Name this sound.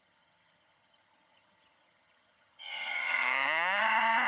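cow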